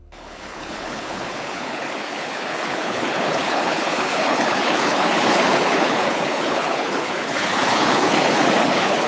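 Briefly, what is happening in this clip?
Small waves breaking and washing up a sandy beach.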